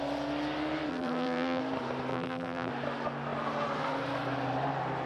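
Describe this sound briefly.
Cars driven hard past on a race circuit, their engines revving up and dropping back through gear changes, often several at once.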